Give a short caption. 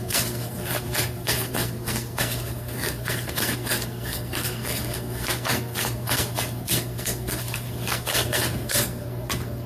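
A deck of tarot cards being shuffled by hand: quick, irregular card snaps all through, over a faint steady low hum.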